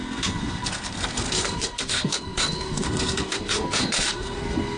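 Irregular sharp clicks and knocks of metal on metal as tools are handled on a steel welding table, densest in the middle.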